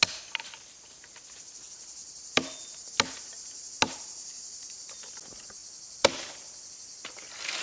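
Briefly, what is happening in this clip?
A blade chopping a branch against a wooden stump.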